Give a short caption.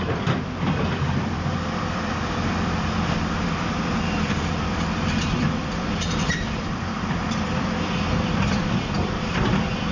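Hyundai 210 crawler excavator's diesel engine running steadily under load as the machine works and moves on its tracks, with rushing river water beside it.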